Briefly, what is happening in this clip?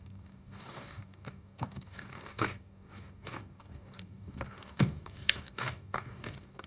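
Hands squeezing and stretching slime in a plastic tub, with quick, dense crackling clicks and pops as the slime is pressed.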